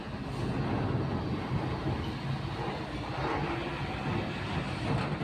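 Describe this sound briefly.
Heavy trucks driving up a steel ferry loading ramp into the ship's bow door: engines running under load with a steady low rumble, and several loud metallic clanks as the wheels cross the ramp's steel plates and joints.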